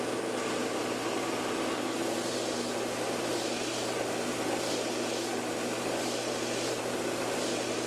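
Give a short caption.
Bench belt sander running steadily under its motor, with a workpiece pressed against the abrasive belt in passes that brighten the sound at intervals.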